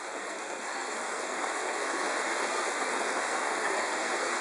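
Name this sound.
stream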